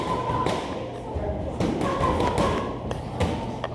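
Repeated thuds and taps of boxers sparring in a ring: gloved punches landing and feet moving on the canvas, over gym chatter.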